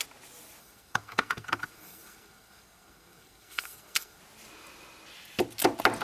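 Clear acrylic stamp block with a photopolymer stamp being handled on a craft table: light scattered clicks and taps against the ink pad and card stock, with a quick run of taps about a second in and a few more near the end.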